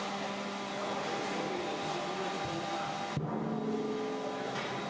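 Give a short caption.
Steady whirring machine noise with several held tones.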